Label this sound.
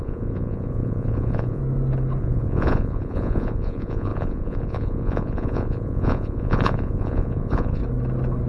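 car engine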